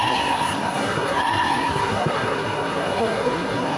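A dog giving two short, high yaps a little over a second apart, over a background murmur of voices in a hall.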